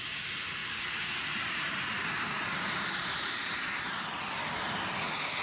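Jet Italia 220N model jet turbine of a 66% scale BD5J Microjet at takeoff thrust, a hissing jet roar that grows to a peak about three seconds in as the jet rolls and lifts off past, then swells again near the end.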